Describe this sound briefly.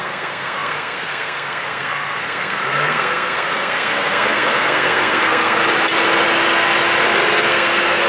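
A Brandt road-rail truck's engine and the steel wheels of the gondola it is moving, rolling along yard track with scattered clicks over the rail joints.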